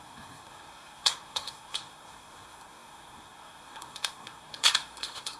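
Sharp plastic clicks and taps from a GoPro in its clear housing being fitted onto the Joby Action Clamp's GoPro mount: three clicks over about a second early in, then a quicker cluster near the end, the loudest about four and a half seconds in.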